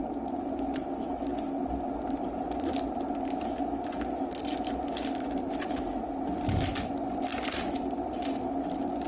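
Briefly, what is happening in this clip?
Paper and plastic packaging rustling as it is handled and unwrapped by hand.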